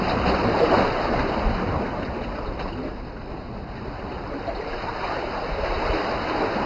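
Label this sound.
waves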